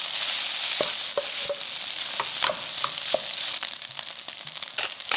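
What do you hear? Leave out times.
Rice and vegetables stir-frying in a hot nonstick pan: a steady sizzle with frequent scrapes and taps of a wooden spatula against the pan.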